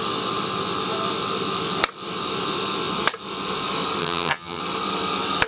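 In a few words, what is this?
hoe handle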